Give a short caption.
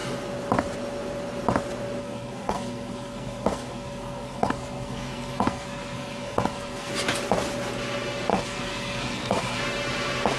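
Horror soundtrack.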